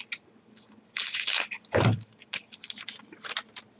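Football trading cards being flipped through by hand: quick flicks, ticks and rustles of card stock sliding over card, with a low thump about two seconds in, the loudest sound.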